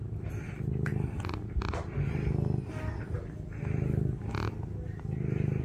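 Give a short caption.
Domestic cat purring contentedly while being scratched under the chin.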